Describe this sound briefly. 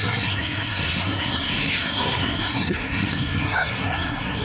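Many birds calling over one another in a steady, dense chatter.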